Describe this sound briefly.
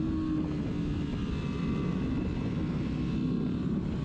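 Supermoto motorcycle engines running on the move over a loud, steady rush. The engine pitch rises and falls a few times as the throttle is worked.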